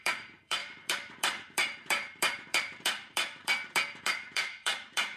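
Hammer tapping a new bearing cup into the upper bore of a Willys CJ3A front axle's steering knuckle housing. The taps are steady, about three a second, and each one rings briefly off the steel.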